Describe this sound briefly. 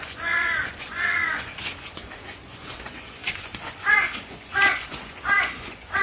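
Large-billed crow cawing.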